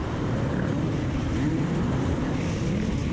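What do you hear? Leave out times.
A pack of enduro dirt bikes revving and accelerating together, their engines rising and falling in pitch with the throttle.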